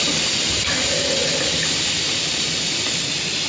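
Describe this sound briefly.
Bath bomb fizzing as it dissolves in bath water: a faint, steady hiss that slowly fades.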